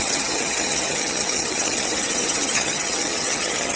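Chevrolet Aveo's Ecotec four-cylinder petrol engine idling steadily, freshly installed. It runs quietly and smoothly, with no knock or vibration, a sign that its timing is right.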